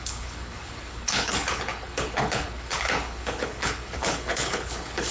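Irregular clicks and small knocks from hand-tool work on the plastic engine airbox housing as its fasteners are undone, starting about a second in at roughly two or three a second.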